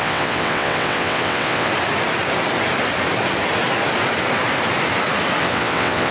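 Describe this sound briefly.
Heavy storm rain pouring steadily on tree leaves, a typhoon downpour.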